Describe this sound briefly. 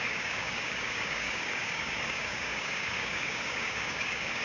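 Steady, even rush of flowing water at a koi pond, a bright hiss with no breaks or splashes standing out.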